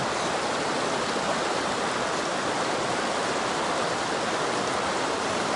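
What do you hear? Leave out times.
Shallow rocky mountain stream rushing over stones and through riffles, a steady rush of water.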